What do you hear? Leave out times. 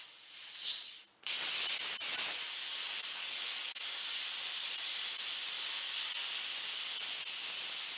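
Plasma cutter cutting through diamond-plate steel: a loud, steady hiss of the arc and its air jet.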